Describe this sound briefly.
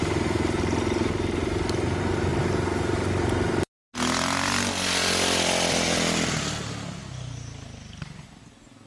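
Husqvarna motorcycle engine running steadily.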